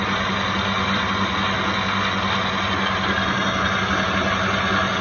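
Faber soup-maker blender's motor running at a steady set speed, blending cooked tomato soup in the jug: an even whir with a low hum underneath.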